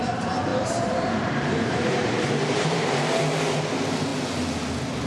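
Racing car engines revving up and down as cars lap a track inside a large indoor hall.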